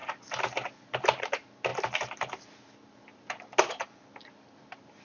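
Typing on a computer keyboard: several quick runs of keystrokes with short pauses between them, and one louder key press about three and a half seconds in.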